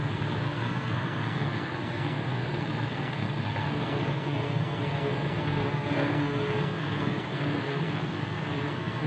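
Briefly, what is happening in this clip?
Gas brazing torch burning steadily with a hiss and low rumble as its flame heats a copper refrigerant-pipe joint on a refrigerator condenser for brazing.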